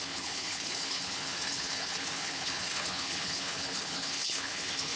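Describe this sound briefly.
Samosas deep-frying in hot oil in an aluminium kadai: a steady bubbling sizzle as more samosas are added.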